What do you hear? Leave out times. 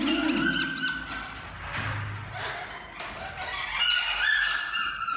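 Capuchin monkeys calling while feeding: several overlapping high whistles and short chirps.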